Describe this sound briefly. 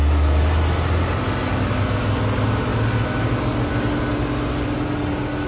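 Heavy diesel trucks passing on a hill climb, with a deep engine rumble that swells and fades.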